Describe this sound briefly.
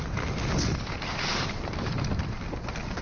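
Wind rushing over the microphone at skiing speed, mixed with the hiss and scrape of ski edges carving through snow; the noise rises and falls unevenly.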